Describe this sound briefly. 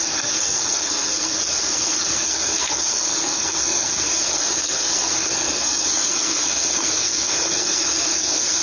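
Water with beef pieces boiling in an enamel stockpot: a steady hiss with a few sharp clicks.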